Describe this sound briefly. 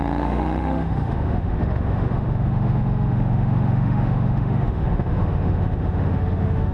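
Yamaha XVS 1300 V-twin with a Cobra slip-on exhaust, riding under way.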